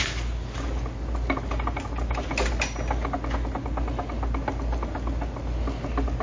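The powerhead of a 1986 Evinrude 20 HP two-cylinder outboard being turned over slowly by hand at the flywheel, giving a rapid run of small clicks and ticks with a few sharper clicks, over a steady low hum. The owner suspects worn connecting rod bearings.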